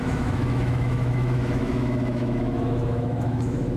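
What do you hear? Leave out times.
Cars and a motorcycle driving past one after another at low speed, their engines revving as they pull away.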